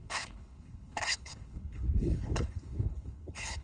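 A fork scraping and stirring noodles in a bowl: three short scrapes, one near the start, one about a second in and one near the end. A low rumble sits about halfway through.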